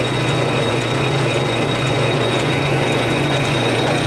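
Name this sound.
metal lathe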